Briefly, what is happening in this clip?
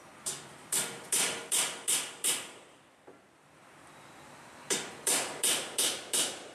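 Hammer blows on a roof fascia board being fixed overhead: six sharp strikes, a short pause.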